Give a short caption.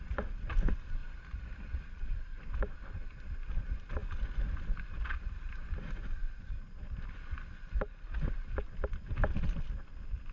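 Mountain bike riding fast down a dirt trail: steady low tyre and wind rumble on the GoPro's microphone, with frequent sharp knocks and rattles from the bike over bumps and roots.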